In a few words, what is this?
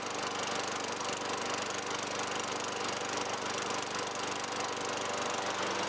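lawnmower engine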